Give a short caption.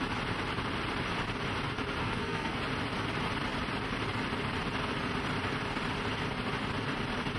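Steady drone of the B-17's four Wright R-1820 Cyclone nine-cylinder radial engines and propellers in cruise, mixed with rushing airflow, heard inside the bomber's fuselage.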